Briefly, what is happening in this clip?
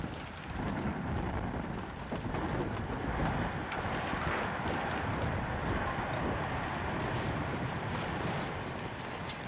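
A 31-storey reinforced-concrete tower collapsing in an explosive demolition, heard from a camera riding down on the falling building. A continuous crashing rumble is scattered with many small cracks and impacts.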